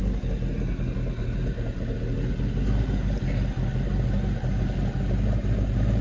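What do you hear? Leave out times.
Lifted Toyota 4Runner's engine working hard under load, revving up and easing off in turn as it crawls.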